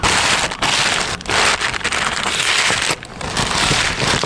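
Thin plastic carrier bag crinkling in irregular bursts as it is handled and spread over a deck hatch, with a few sharp clicks.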